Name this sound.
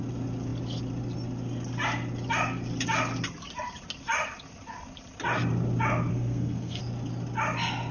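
dog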